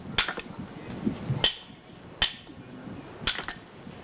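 Hammer knocking on stone: about six sharp, irregular taps.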